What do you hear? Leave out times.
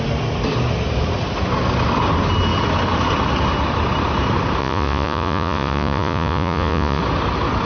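Fire engine's diesel engine running, growing louder as the rig pulls out.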